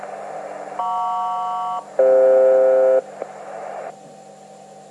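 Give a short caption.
SELCAL selective-calling tones received on HF shortwave radio.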